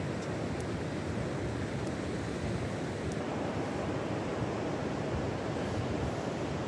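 Steady rush of surf breaking on a sandy beach, with wind buffeting the microphone.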